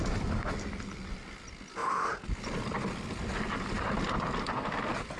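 Mountain bike riding over a rough dirt trail: tyres rolling and the bike rattling, with a short louder noise a little over one and a half seconds in.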